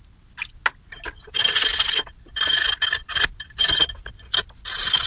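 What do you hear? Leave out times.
A flat metal file rasping against a small metal door-lock part in repeated short back-and-forth strokes, some quick and some drawn out, with short pauses between runs. A thin high ring sounds along with the strokes.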